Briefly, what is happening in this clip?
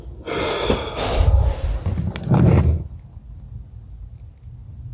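Handling noise as a small-engine carburetor is picked up off the workbench and turned over by hand.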